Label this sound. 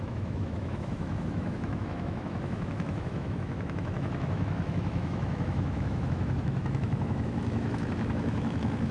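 engine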